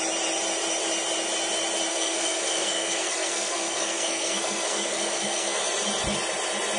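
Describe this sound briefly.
Electric motor of a model Hino 500 dump truck's tipper lift whining steadily as it slowly raises the dump bed.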